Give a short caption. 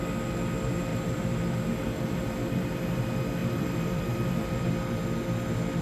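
Laser cutter running as it cuts the bellows ribs.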